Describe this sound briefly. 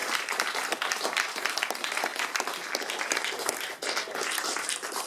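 Theatre audience applauding: the dense, steady clapping of many hands.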